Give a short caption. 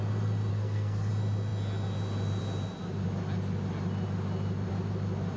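Koenigsegg CCXR's twin-supercharged V8 idling steadily with a low, even hum.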